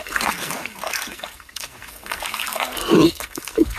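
Muddy water in a shallow mud hole sloshing and trickling, with scattered small splashes and knocks and one louder splash about two and a half seconds in.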